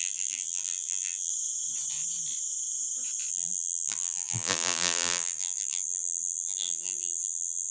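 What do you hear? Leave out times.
Steady chorus of insects, several shrill high-pitched tones held without a break.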